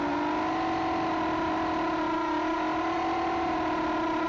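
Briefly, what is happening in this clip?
FPV quadcopter's brushless motors and propellers whining loudly, heard through the onboard camera: several steady tones that waver slightly in pitch as the throttle shifts.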